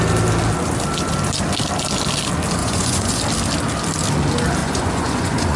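Water pouring from a glass jug onto potted plants, splashing steadily on leaves and soil.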